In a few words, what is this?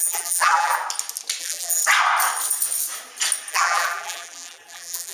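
dog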